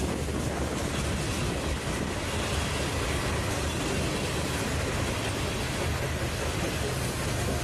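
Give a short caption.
Freight train of covered hopper cars rolling past close by: a steady rush of steel wheels on rail with fast clicking over the rail joints.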